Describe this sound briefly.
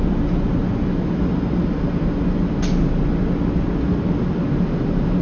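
EMU3000 electric multiple unit standing at the platform with its onboard equipment running, a steady low hum.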